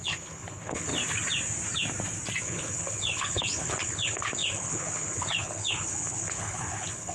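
Birds chirping repeatedly in short, quick falling notes, often two at a time, over a steady high insect buzz.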